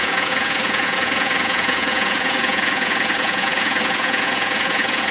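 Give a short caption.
SYZG wheel loader's diesel engine idling steadily on test after a service.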